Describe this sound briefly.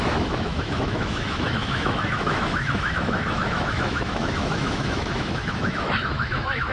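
Police motorcycle siren in a fast, continuous yelp over the rumble of the motorcycle's engine and wind on the microphone.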